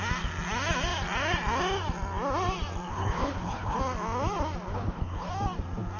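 HPI Firestorm nitro RC stadium truck's small two-stroke glow engine revving up and down in quick repeated throttle bursts as it drives, its pitch rising and falling each time.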